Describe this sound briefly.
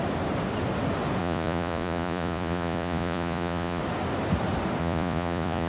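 Gentle ocean surf: small waves breaking and washing up over a flat sand beach, a steady rushing noise that swells a little now and then.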